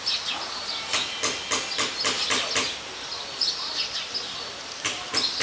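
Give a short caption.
Birds chirping faintly in the background.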